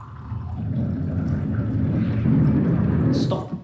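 A ball rolling down a long wooden ramp, its rumble growing louder as it speeds up, with water running from a barrel tap into a glass to time the roll; the sound drops away about three and a half seconds in.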